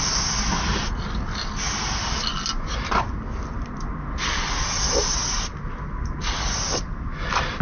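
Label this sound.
spray can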